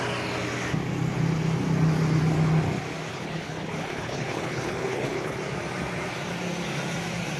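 Street traffic: a passing motor vehicle's engine hums louder from about a half to two and a half seconds in, then settles into a steadier, quieter traffic noise.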